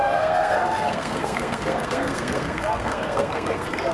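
Voices at an outdoor rally: indistinct speech over a public-address system and from the crowd, over steady outdoor background noise.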